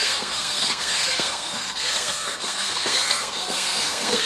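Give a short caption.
High-torque hobby servos (60 kg·cm) in a robot doll, whining and buzzing as they drive its arms and legs, the pitch shifting up and down with each movement.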